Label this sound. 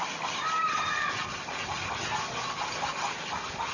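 animal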